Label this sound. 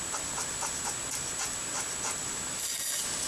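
marker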